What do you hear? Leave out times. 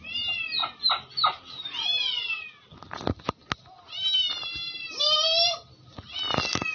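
Dog whining, a series of high, falling cries.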